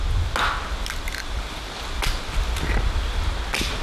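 Hatchet chopping a small piece of cherry wood on a stump into smoker chips: three sharp chops about a second and a half apart, with lighter knocks between, over a steady low rumble.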